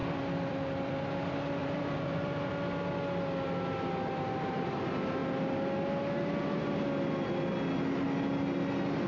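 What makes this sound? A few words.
machinery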